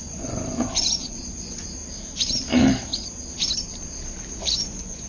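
Steady high drone of night insects such as crickets, with short high chirps about once a second. A single low thump comes about two and a half seconds in.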